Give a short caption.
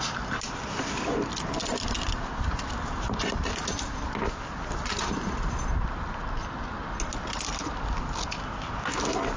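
Metal rope-access hardware (carabiners and clips on the rope and bucket) clinking and clicking irregularly as it is handled, over a steady low rumble.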